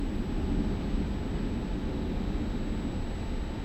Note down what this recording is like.
"Second far soundwalk and soundtraintrip with break in the time of COVID19": Soundwalk, Chapter CXXXV of Ascolto il tuo cuore, città. I listen to your heart, city, Thursday, October 8th 2020, five months and twenty-seven days after the first soundwalk (March 10th) during the night of closure by the law of all the public places due to the epidemic of COVID19. This path is part of a train round trip to Cuneo: I have recorded only the walk from my home to Porta Nuova rail station and the train line to Lingotto Station. This on both outward and return, Round trip where the two audio files are joined in a single file separated by a silence of 7 seconds. first path: beginning at 6:55 a.m. end at 7:25 a.m., duration 29’35”, second path: beginning at 5:32 p.m. end al 5:57 p.m., duration 24’30”, Total duration of recording 00:54:13, As binaural recording is suggested headphones listening. Both paths are associated with synchronized GPS track recorded in the (kmz, kml, gpx) files downloadable here: